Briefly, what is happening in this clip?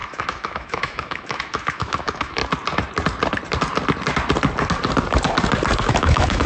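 Hooves of a ridden paint gelding clip-clopping on a paved road at a quick, even beat.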